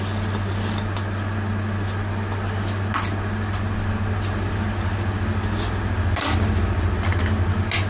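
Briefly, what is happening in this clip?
Steady low hum, with a few short clicks and scrapes from an icing spatula and plastic scraper working whipped cream on a metal cake turntable.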